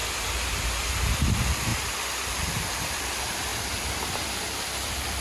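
Small waterfall pouring down a steep rock face in a steady, hissing rush of falling and splashing water, with a brief low thump about a second in.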